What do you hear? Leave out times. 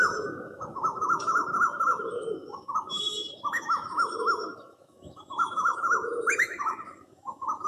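A cuckoo screaming over and over.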